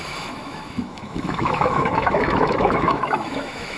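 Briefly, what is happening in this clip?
Scuba breathing through a regulator underwater: a short hiss on each inhale.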